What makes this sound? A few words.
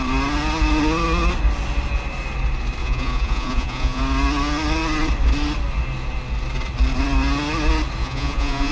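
motorcycle engine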